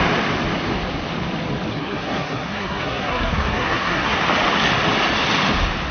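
Small ocean waves breaking and washing up a sandy shore in a steady surf wash, with wind buffeting the microphone in low rumbling gusts, strongest near the end.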